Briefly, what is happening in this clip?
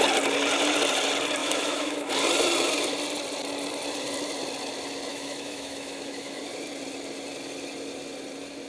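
Electric motors and gear drives of RC tracked snow vehicles, a Kyosho Blizzard SR and a Dickie Snowking toy groomer, whining as they drive through snow. The pitch rises and falls with the throttle.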